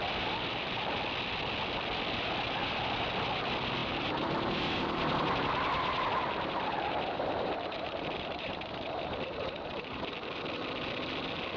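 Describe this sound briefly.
Suzuki DR650's single-cylinder four-stroke engine running at speed under a steady rush of wind over the microphone.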